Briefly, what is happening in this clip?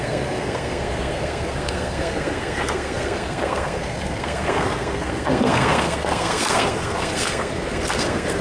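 River water running steadily.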